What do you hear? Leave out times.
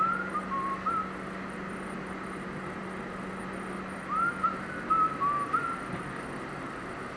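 A person whistling a tune in four short phrases, over a steady low hum.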